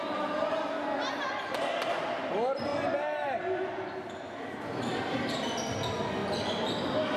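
A handball bouncing on a sports hall floor, with shouting voices echoing around the hall.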